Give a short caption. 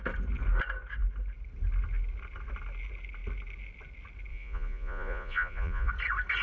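An RS 600 sailing dinghy under way: steady wind rumble on the microphone, with water rushing and splashing against the hull in irregular surges, and scattered sharp knocks and taps from the boat.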